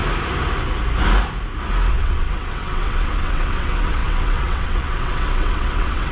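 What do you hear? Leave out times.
Truck diesel engine running with a steady rumble and clatter.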